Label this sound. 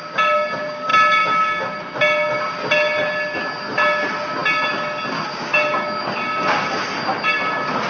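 steam locomotive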